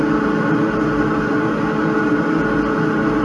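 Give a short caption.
xTool D1 Pro laser engraver running while it engraves wood: a steady mechanical hum with several whining tones from the moving head's drive.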